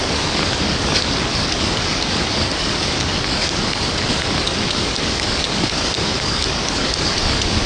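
Heavy hurricane rain falling steadily, with scattered drop ticks and a low rumble of wind that swells near the end.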